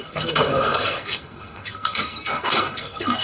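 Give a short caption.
People eating by hand: scattered smacks and clicks of chewing and lips, roti being torn, and occasional clinks of a steel spoon against a steel bowl of curry, over a faint steady tone.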